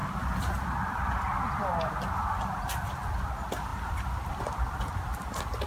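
A horse shifting and stepping about on gravel, a few soft hoof knocks over a steady low outdoor rumble.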